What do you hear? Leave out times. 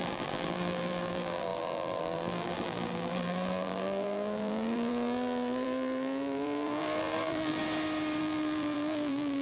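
Sport motorcycle engine revving hard from an onboard microphone, with constant wind rush.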